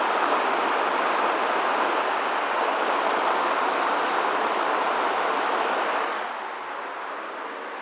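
Commercial Electric 24-inch direct-drive drum fan with metal blades running on its high setting: a loud, steady rush of air that drops somewhat in level about two-thirds of the way through.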